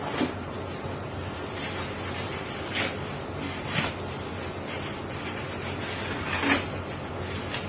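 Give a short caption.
Plastic packaging crinkling and fan parts being handled, with scattered short rustles and light knocks.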